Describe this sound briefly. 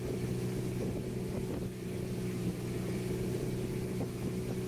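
Passenger speedboat's engine running steadily at cruising speed, a constant drone heard from inside the covered cabin, over a steady rush of wind.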